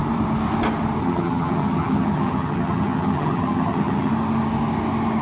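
Tracked excavator's diesel engine running steadily with a low hum, with a faint clank about a second in and another near the end.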